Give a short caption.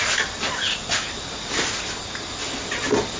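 LPG gas burner hissing steadily under a big pot of boiling coconut milk, with light scrapes and clinks of a metal ladle against a metal bowl as fish and curry paste are scooped into the pot.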